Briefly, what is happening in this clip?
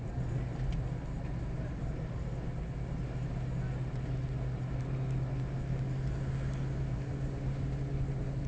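Moving road vehicle with engine drone and rushing road and wind noise.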